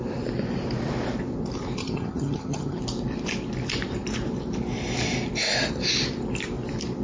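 Close-up mouth sounds of eating fufu and chicken stew: wet chewing with many small lip-smacking clicks. There are two louder wet smacks, one just before 5.5 seconds in and one shortly after.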